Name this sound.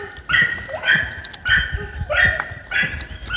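dog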